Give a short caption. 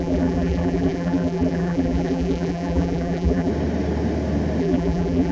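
Komatsu PC130-7 excavator's four-cylinder diesel engine running steadily under hydraulic load while the boom and grapple move, a machine suffering hydraulic low power with slow, weak combined movements.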